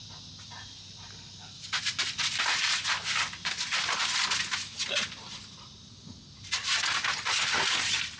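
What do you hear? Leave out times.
A golden retriever scuffling on a fabric ground mat while tugging and shaking a toy: two bursts of rapid clicks and rustles.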